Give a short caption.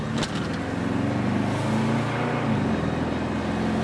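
Car engine and road noise heard from inside the cabin while driving.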